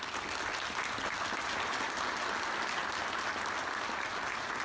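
A large seated audience applauding: many hands clapping together, breaking out at once and holding steady and loud.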